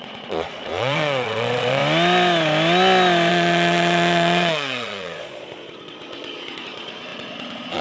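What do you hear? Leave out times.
Two-stroke chainsaw cutting a stump down low.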